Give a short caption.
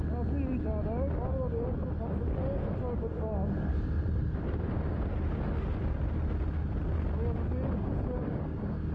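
Can-Am Outlander Max 1000 XTP quad's V-twin engine running under throttle, with tyres rolling on brick paving.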